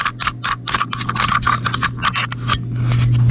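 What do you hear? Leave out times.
Fingers handling a GoPro camera right at its microphone as it is taken off a chest-harness mount.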